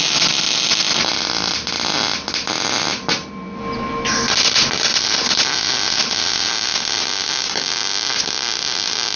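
Electric arc welding crackling and sizzling on steel mini bike seat brackets, in two runs with a short break about three seconds in.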